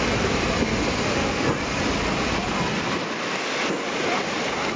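Wind buffeting the microphone in stormy, rainy weather: a loud, steady rushing noise whose deep rumble drops away about three seconds in.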